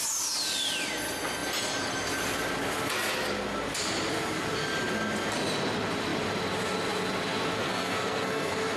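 Automatic sheet-metal air duct production line running: a steady mechanical din from its conveyors and forming machinery, with several metallic clacks in the first half and a falling whine about half a second in.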